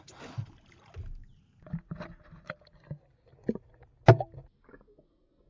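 A dolphin breathing close to a small boat: a short breathy whoosh right at the start. Then water sloshing and splashing with irregular knocks against the hull, the loudest a sharp knock a little past four seconds in.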